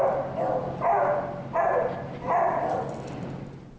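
Shelter dog barking repeatedly in its kennel, four barks in under three seconds, fading toward the end. The barking is one of the signs of the dog's anxiety and high arousal in the kennel.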